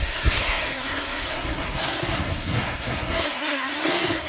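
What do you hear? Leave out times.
DJI Mini 2 quadcopter's propellers whining as it hovers and manoeuvres, the pitch wavering up and down as the motors speed up and slow down.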